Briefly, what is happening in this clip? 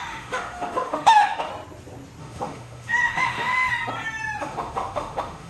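Gamecocks crowing.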